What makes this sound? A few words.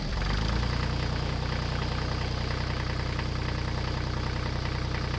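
tractor engine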